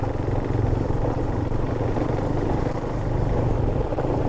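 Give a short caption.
KTM Duke 390's single-cylinder engine running steadily while the motorcycle is ridden along a road, with a constant rushing noise over it.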